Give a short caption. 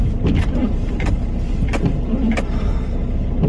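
Inside a van's cab on a snow-covered road: steady engine and tyre rumble.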